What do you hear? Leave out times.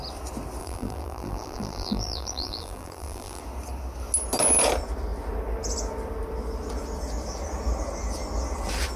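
Metal parts of a Hasag 351 L pressure petrol lamp clicking and clinking as they are handled and fitted to the tank.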